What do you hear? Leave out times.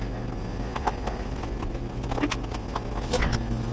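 Foam and plastic packaging being pulled and torn off a new e-bike's frame and fork, with zip ties being snipped and pulled free: intermittent rustling and tearing broken by several sharp clicks and snaps.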